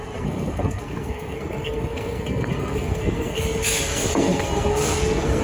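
Steady whine of a Mart Cart electric shopping scooter's motor as it drives along, over a rolling rumble of wheels on pavement. Short bursts of hiss come in the second half.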